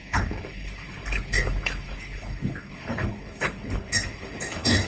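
A person chewing and smacking his lips over a mouthful of rice and curry eaten by hand: a run of short, irregular wet clicks, with one louder smack near the end.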